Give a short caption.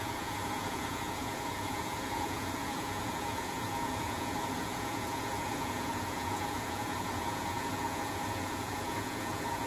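CNC lathe running steadily with a spindle whine while an insert tool takes rough-turning passes along a metal propeller shaft.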